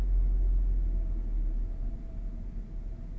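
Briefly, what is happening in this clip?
A 2016 VW Golf GTI Performance's 2.0-litre turbocharged four-cylinder engine and road noise heard from inside the cabin while driving at town speeds.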